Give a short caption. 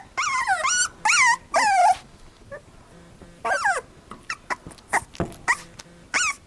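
Young puppies, about four and a half weeks old, whining and yelping in a string of short high calls that drop in pitch.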